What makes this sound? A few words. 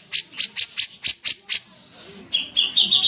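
bulbul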